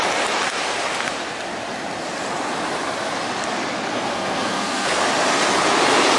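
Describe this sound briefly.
Small surf breaking on a sandy beach and washing up the shore.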